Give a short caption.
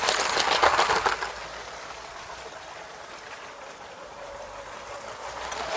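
Lego train running on a loop of plastic track.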